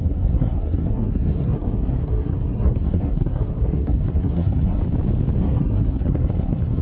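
Steady wind buffeting over the camera microphone of a rider on a Honda Forza 350 scooter moving at road speed.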